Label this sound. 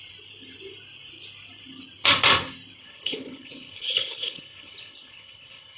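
spoon on pot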